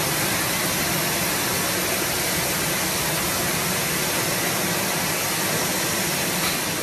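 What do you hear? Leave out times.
Touchless automatic car wash at work: high-pressure water spray hissing onto a car over a steady motor hum.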